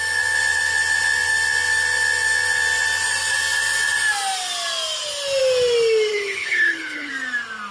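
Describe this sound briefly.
Brushless DC electric mid-drive motor spinning up with no load, its whine made of several tones that rise and fall together with motor speed.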